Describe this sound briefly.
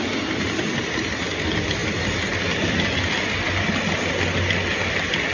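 H0-scale model freight train of silo wagons rolling past on the layout's track.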